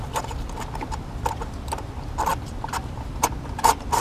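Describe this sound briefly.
Irregular light clicks and clinks of a socket wrench and extension being worked in the spark plug wells of a Honda 2.4 L i-VTEC four-cylinder during spark plug removal, over a low steady hum.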